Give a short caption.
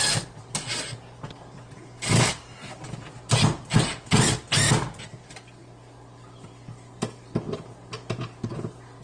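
Duplex receptacle being worked into a plastic electrical wall box by hand with screwdrivers: irregular clusters of clicks, knocks and scrapes of plastic and metal.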